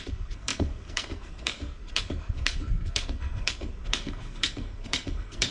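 Skipping rope in a steady rhythm: the rope slaps the ground mat and her jumps land about twice a second, each stroke a sharp slap.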